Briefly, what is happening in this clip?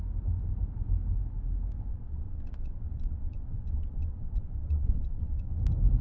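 Steady low road and engine rumble heard inside a moving car. Scattered sharp clicks and knocks come through it.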